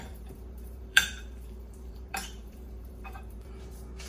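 A few sharp clinks and knocks of a plate as raw beef short ribs are handled and rubbed with seasoning, the loudest about a second in, over a steady low hum.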